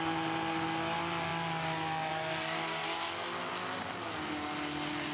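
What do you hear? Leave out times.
Two drag cars, one a Ford Thunderbird, under full throttle after the launch.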